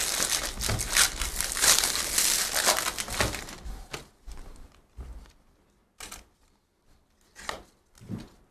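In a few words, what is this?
pack wrapper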